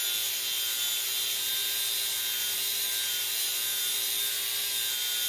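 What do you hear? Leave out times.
Angle grinder with a flap disc grinding the cutting edge of a steel lawn mower blade to sharpen it. The motor whines steadily.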